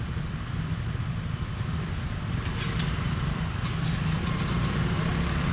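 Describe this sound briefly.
Motorcycles, scooters and small cars idling and pulling away in a stream of traffic.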